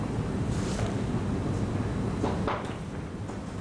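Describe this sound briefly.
Steady rumbling noise with a low hum running underneath, at about the loudness of the surrounding speech.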